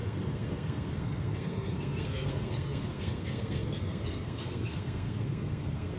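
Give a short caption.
Steady low rumble of road traffic, with faint high-pitched chirps and short squeaks coming and going over it.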